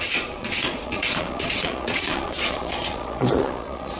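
A tarot deck being shuffled by hand: a run of quick papery strokes, two or three a second, with one dull knock about three and a half seconds in.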